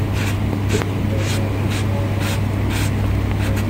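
Sponge rubbed in circular strokes over a board coated with textured concrete-effect paint, giving soft scratchy swishes about twice a second, over a steady low hum.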